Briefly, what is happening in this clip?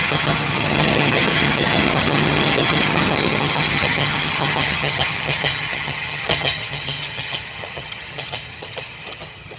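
Two-car JR Kururi Line diesel railcar set, a KiHa 30 and a KiHa 38, approaching and passing.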